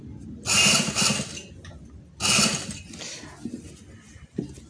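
Industrial lockstitch sewing machine running in two short bursts of stitching, the first about a second long and the second shorter, as a band collar is sewn onto a neckline. A light click follows near the end.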